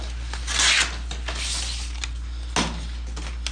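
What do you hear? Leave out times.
Knife blade scraping a thin black ash splint drawn across a leather lap pad.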